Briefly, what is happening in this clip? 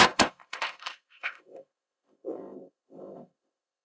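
Small magnetic balls clicking sharply as they snap onto one another, dozens of separate clicks, with short bursts of rattling as strips of balls roll and slide against each other while being pressed into place.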